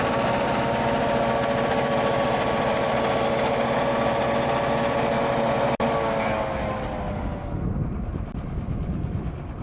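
EMD SD9 diesel locomotive's 16-cylinder 567 engine working hard, with a steady whine over the engine rumble. About six seconds in the sound briefly drops out, then the whine falls in pitch and fades and the overall sound gets quieter.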